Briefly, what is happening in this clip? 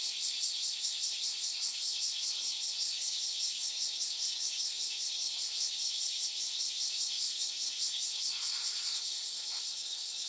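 A steady high insect trill pulses rapidly.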